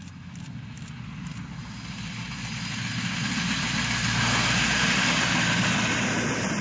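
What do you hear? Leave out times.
ALn668 diesel railcar passing.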